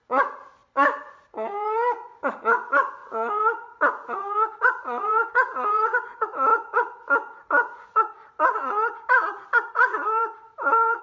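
A man mouth-calling Canada geese with his hands cupped around his mouth, using no call: a string of goose honks and clucks. It starts as a few spaced honks and about two seconds in speeds up into a fast run of short clucks, several a second.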